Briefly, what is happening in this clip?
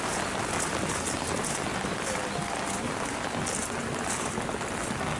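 Heavy rain falling steadily.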